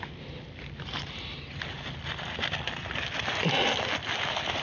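Rustling and crinkling from walking through dense leafy brush and handling a plastic bag in a woven plastic basket, with many small crackles and one louder thump about three and a half seconds in.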